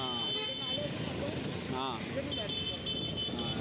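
Road and traffic noise heard from a moving scooter in city traffic, with a voice in the first second and a run of short high-pitched beeps over the last second and a half.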